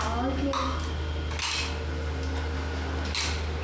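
Plastic toy dishes and cups knocking and clattering as small children handle them on a hard floor: three sharp knocks spread through a few seconds, over a low steady hum.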